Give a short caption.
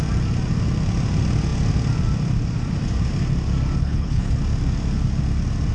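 ATV engine running steadily while riding, a continuous low rumble.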